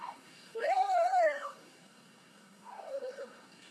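A toddler's high-pitched wordless vocalizing: a brief call at the start, a long call about a second in that rises and then holds, and a shorter call near the end that slides down in pitch.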